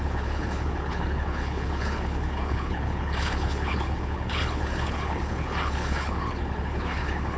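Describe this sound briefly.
A steady low engine rumble, like a heavy vehicle idling, runs throughout.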